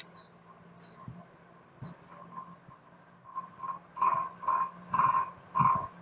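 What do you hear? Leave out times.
Animal calls.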